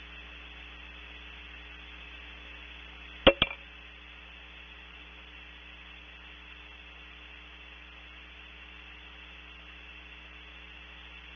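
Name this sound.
microphone hum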